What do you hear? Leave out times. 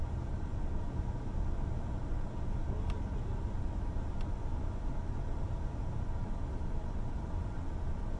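City transit bus cruising at highway speed, heard from on board: a steady low engine drone and road noise, with a few faint ticks.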